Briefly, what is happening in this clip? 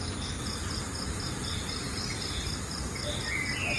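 Dawn insect chorus.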